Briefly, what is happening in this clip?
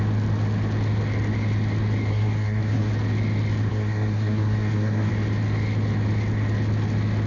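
Steady drone of a vehicle driving at constant speed, heard from inside the cabin: an unchanging low engine hum over the hiss of tyres on a wet road.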